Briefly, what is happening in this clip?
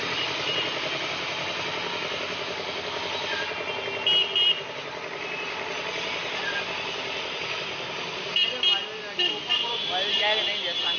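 Busy street ambience of motor traffic and passers-by's voices, with a few short vehicle-horn toots breaking through.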